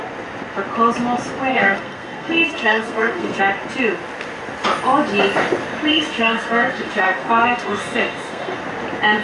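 An onboard train announcement voice speaking over the steady running noise of an electric commuter train.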